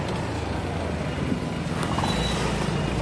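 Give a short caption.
Steady rumble of road traffic and a vehicle engine heard while riding through a busy town street, with a few brief high tones from passing vehicles.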